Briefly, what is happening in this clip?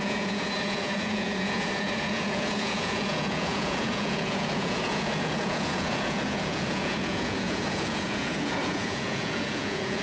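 Freight train of tank cars rolling past close by at speed: a steady, loud rush of steel wheels on rail, with steady humming tones.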